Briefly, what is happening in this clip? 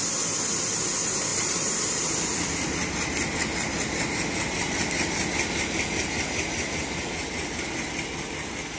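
WDM-3A diesel-electric locomotive's ALCO V16 diesel engine idling steadily.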